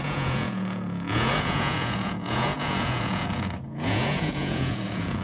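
Pickup truck engine revved several times in a row through a loud exhaust, pitch climbing and falling with each rev. The sound cuts off sharply near the end.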